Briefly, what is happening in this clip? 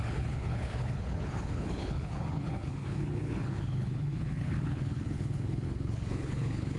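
An engine idling steadily, a constant low hum that does not rise or fall.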